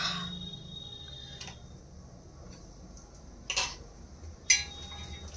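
A few separate sharp clicks from a drinking glass as lemon water is drunk from it, the two loudest about two thirds of the way in, over a low steady hum.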